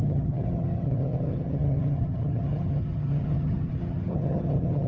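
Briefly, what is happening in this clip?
CFMoto 250NK's single-cylinder engine running at a steady cruise, with wind noise over the camera's built-in microphone.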